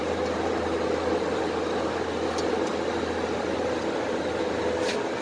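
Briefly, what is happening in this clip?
Steady hum and whirr of running machinery.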